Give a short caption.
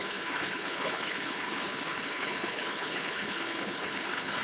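iRobot Roomba S9+ robot vacuum running its motor steadily while sitting motionless, an even whir with a constant tone and no change in pitch or level: the robot stuck in what the owner calls a catatonic 'zombie' state.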